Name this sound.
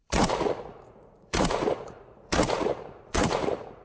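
shotgun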